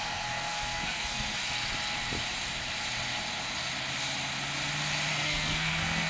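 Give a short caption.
A John Deere row-crop tractor's diesel engine runs steadily under load, pulling a planter.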